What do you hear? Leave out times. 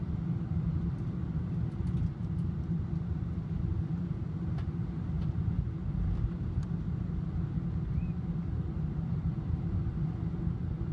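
Boeing 747-400 cabin noise during the descent to land: a steady low rumble of engines and airflow heard from inside the cabin.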